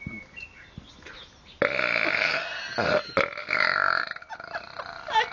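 A man's long, loud belch, forced out on purpose, starting about one and a half seconds in and drawn out for about four seconds.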